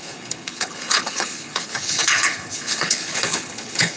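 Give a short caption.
Scattered light clicks and taps of hands and tools working at wiring and parts under the car, irregular.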